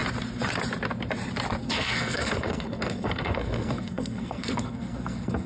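Paper rustling and crackling as a large folded kit instruction sheet is unfolded and handled: a run of small irregular crackles and taps.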